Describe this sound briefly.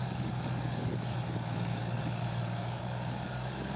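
New Holland and John Deere tractors' diesel engines working hard under heavy load, one towing a loaded sugarcane trailer while the other pulls it on a rope.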